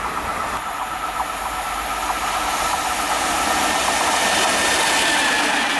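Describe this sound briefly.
Intercités passenger train of coaches passing close by at speed: a steady rolling noise of wheels on rails, with some clickety-clack from the rail joints.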